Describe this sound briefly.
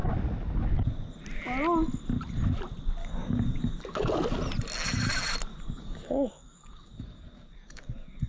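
A trout being landed at the water's edge.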